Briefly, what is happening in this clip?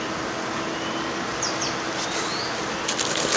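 Hornets buzzing on and around a large paper hornet nest, with a few faint bird chirps.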